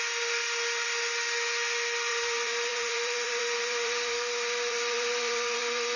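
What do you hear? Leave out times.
Small handheld electric router, mounted as the spindle of a homemade wooden CNC machine, running at high speed with a steady high whine.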